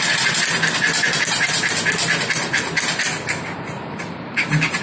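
Rapid rhythmic scraping of a metal striker along a magnesium fire-starter rod, shaving magnesium powder onto tinder, at about six strokes a second. The strokes ease off briefly about three and a half seconds in, then start again.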